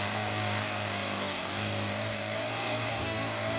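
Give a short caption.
Honda GX35 four-stroke single-cylinder engine of a mini garden tiller running steadily at high speed.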